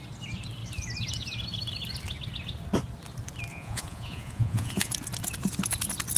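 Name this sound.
birds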